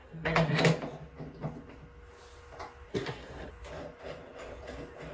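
A steel 40-taper tool holder being fitted up into a milling machine's spindle: a few light metal knocks and scrapes, about half a second in and again near three seconds.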